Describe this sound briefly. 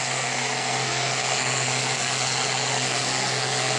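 John Deere pulling tractor's diesel engine running flat out under heavy load as it drags a weight-transfer sled, black smoke pouring from the stack. A loud, steady drone that barely changes in pitch.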